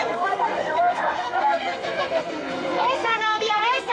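A group of women's voices chattering and calling out together, with loud, drawn-out calls from one or more voices about three seconds in.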